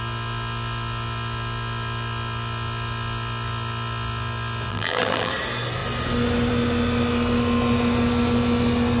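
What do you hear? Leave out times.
Reciprocating compressor of a Goodman GSZ13 heat pump humming steadily in defrost, its outdoor fan stopped.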